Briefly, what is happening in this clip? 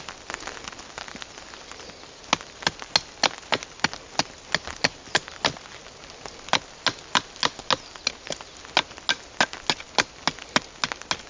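Wood being cut with a blade on a tree stump: sharp, dry cracks and knocks.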